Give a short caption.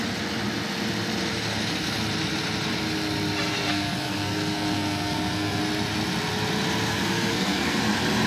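Heavy diesel engine of a loaded 12-wheel lorry running under load as it takes a hairpin bend.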